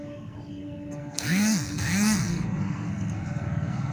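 Two short vocal calls about half a second apart, each rising and then falling in pitch, over a faint steady hum.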